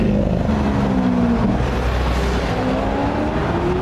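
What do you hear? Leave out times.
Lamborghini Aventador LP750-4 SV's naturally aspirated 6.5-litre V12 accelerating away, its engine note rising and falling several times over steady traffic noise.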